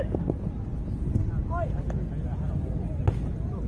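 Volleyball struck by hand: a sharp, loud slap right at the start as the ball is spiked, another lighter hit about half a second in, and a second sharp slap about three seconds in as the ball is played up again. Short shouts from players come between the hits.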